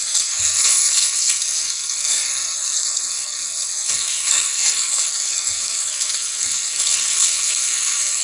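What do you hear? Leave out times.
Salted pork belly slices sizzling as they fry in a hot earthenware clay pot.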